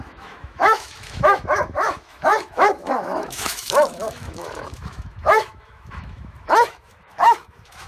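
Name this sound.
dog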